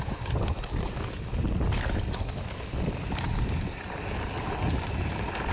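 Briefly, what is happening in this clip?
Wind buffeting the microphone over the rumble of mountain bike tyres rolling on a dirt trail, with occasional knocks and rattles from the bike over bumps.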